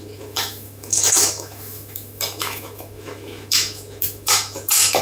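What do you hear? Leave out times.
Wet lip smacks and sucking as sauce-covered fingers are licked clean: a dozen or so short, sharp smacks at irregular intervals.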